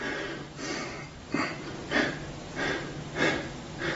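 A man breathing hard through short, faint, quick breaths, about six puffs spaced a little over half a second apart, from the exertion of prone back-extension reps.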